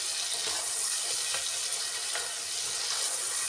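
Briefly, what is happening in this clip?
Tomato and spice masala sizzling as it fries in oil in a kadai, stirred with a spatula, with a few light clicks of the spatula against the pan.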